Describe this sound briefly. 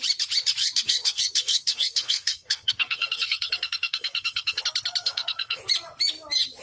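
Long-tailed shrike (cendet) singing vigorously: a fast, almost unbroken run of sharp chirps and chattering trills, with the mimicked sparrow calls that cendet keepers prize.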